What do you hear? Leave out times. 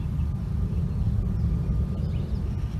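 Garden ambience: a steady low rumble with faint, scattered bird chirps.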